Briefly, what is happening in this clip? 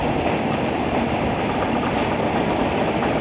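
Steady rain falling on sheet-metal roofs, an even, unbroken hiss that neither rises nor falls.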